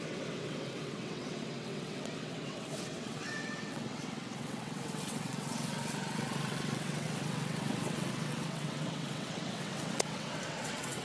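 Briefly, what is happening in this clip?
Steady low rumble of outdoor background noise.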